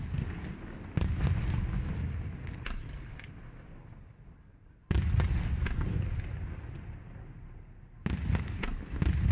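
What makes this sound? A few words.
fireworks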